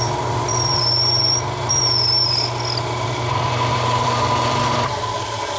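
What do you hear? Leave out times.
Milling machine spindle running with a twist drill boring into 3/4-inch stainless steel round stock.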